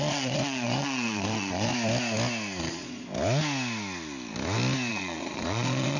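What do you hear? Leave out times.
Two-stroke chainsaw limbing logs.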